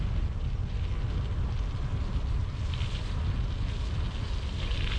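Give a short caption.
Wind buffeting the microphone as the Stromer ST2 speed pedelec rides along at speed.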